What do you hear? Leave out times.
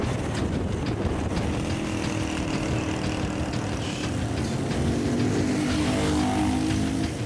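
Motorcycle engines running with a steady note.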